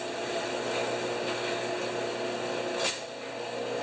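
Electric garage door opener running steadily as it lowers the overhead garage door, with one sharp clack about three seconds in.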